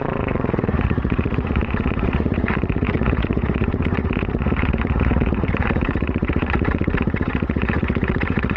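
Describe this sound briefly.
Suzuki DR-Z400S single-cylinder four-stroke dirt bike engine, bored out to 440 with a full Yoshimura off-road exhaust, running steadily.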